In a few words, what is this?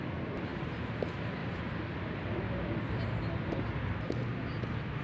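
catcher's mitt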